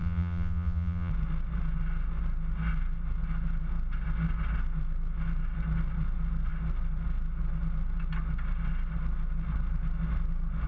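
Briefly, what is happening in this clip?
Off-road 4x4 driving steadily over snow: a constant low engine and drivetrain drone with tyre noise, picked up by a camera mounted on the hood.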